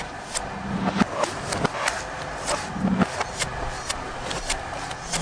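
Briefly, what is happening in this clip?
Repeated chops and scrapes of a large knife cutting into the husk of a young green coconut held on a wooden chopping block.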